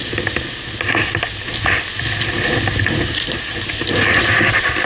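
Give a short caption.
Footsteps through leaf litter and undergrowth, with brush rustling against clothing and several sharp snaps of twigs breaking underfoot, scattered and irregular.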